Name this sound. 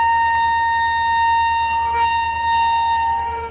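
train horn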